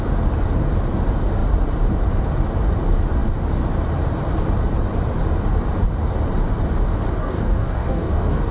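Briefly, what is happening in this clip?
Steady low rumble of a car driving on a snow-covered road, heard from inside the cabin: engine and tyre noise with no sudden events.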